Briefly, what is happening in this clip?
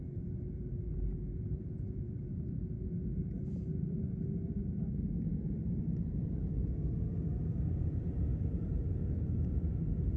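Boeing 757 turbofan engines heard from inside the cabin, spooling up for takeoff in a turn-and-burn departure, with thrust applied as the jet turns onto the runway.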